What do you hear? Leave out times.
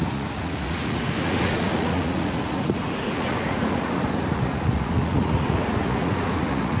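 Yarra Trams C1-class (Alstom Citadis) light-rail tram arriving at a platform stop: its motor whine falls in pitch as it brakes, with high-pitched squealing from the wheels on the rails. A few sharp clicks come early.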